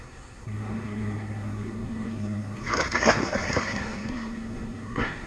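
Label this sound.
fish splash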